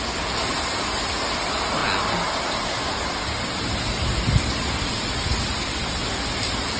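Heavy rain pouring down in a steady hiss on a pool deck and patio cover, with strong gusting wind; a brief low thump about halfway through.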